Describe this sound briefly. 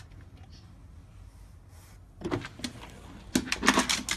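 Dogs scuffling in snow.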